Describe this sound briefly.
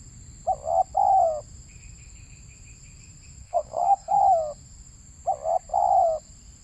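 Spotted dove cooing.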